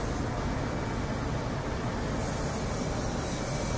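A plastic bottle crusher and its inclined feed conveyor running, a steady even mechanical noise with no distinct impacts.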